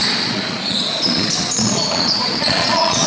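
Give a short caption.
Basketball game on a hardwood gym floor: the ball bouncing, sneakers squeaking in short, high chirps, and players' voices calling out in the hall.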